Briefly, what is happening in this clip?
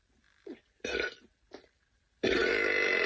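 A woman burping over and over: a string of short burps.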